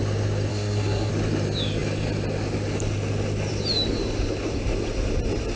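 Steady low motor hum of a floating pond fountain aerator running, with a wash of spraying water. A bird gives a short, high, falling chirp twice, about two seconds apart.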